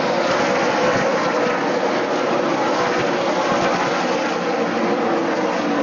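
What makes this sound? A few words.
race trucks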